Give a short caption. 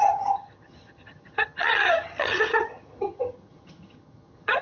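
People laughing in several separate bursts, with high squeals of laughter that swoop up and down in pitch, and a breathy gasp shortly before the last burst.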